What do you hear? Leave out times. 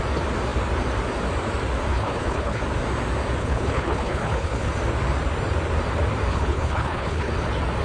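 River water flowing steadily.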